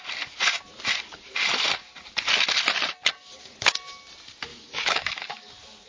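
Close handling noise on the camera microphone as puppies paw and mouth at it and it is jostled: a run of loud scraping, rustling bursts, roughly one every half second, with a few sharp clicks.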